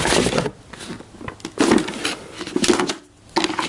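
Plastic food-storage containers and their cardboard packaging being handled: an irregular clatter of clicks, knocks and rustles as they are lifted out of a box and set down.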